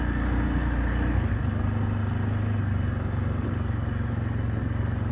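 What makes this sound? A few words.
ATV engine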